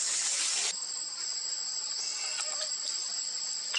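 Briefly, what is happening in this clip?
Steady high-pitched drone of insects, crickets or cicadas.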